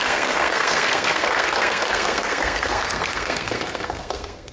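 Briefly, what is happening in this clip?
Audience applauding.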